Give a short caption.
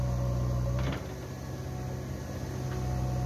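JCB 3DX backhoe loader's diesel engine running steadily while working.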